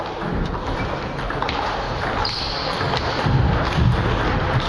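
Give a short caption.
Table tennis hall: a few sharp clicks of a ping-pong ball bouncing, over a steady noisy background.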